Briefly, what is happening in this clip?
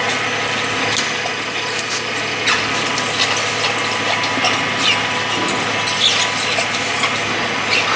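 Small stainless steel oil expeller (marachekku) running with a steady motor hum while dried coconut pieces are fed into its hopper, with scattered light clicks.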